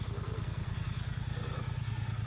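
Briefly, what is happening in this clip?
ATV (quad bike) engine running steadily at idle, a low even drone with no revving.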